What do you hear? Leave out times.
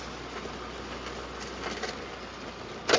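Steady low rumble of movement and wind noise.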